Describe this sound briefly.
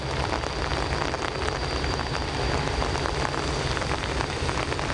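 Steady rain.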